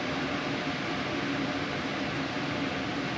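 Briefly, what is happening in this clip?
Steady mechanical hum of an RV air conditioner's fan running.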